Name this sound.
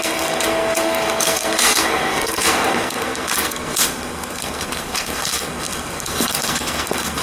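parchment paper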